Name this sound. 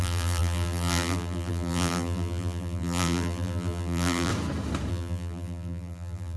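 car engine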